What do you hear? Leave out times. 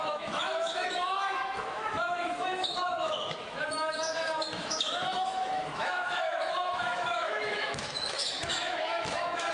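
A basketball dribbling and bouncing on a hardwood gym floor, with continuous crowd voices and shouting echoing around a large gym.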